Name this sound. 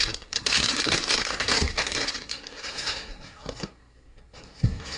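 plastic wrap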